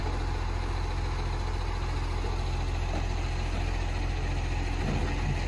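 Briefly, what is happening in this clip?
Side-loader garbage truck engine running steadily at idle.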